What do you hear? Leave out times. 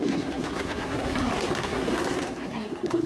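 A flock of domestic racing pigeons cooing continuously, many birds overlapping, with occasional short wing flaps.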